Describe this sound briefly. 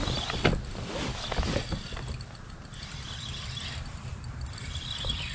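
Scattered clicks and knocks from a spinning rod and reel being handled and worked from a fishing kayak, over a steady low rumble.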